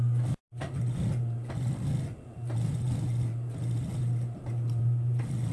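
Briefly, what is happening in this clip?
Industrial single-needle lockstitch sewing machine stitching fabric: a steady motor hum throughout with repeated short runs of stitching.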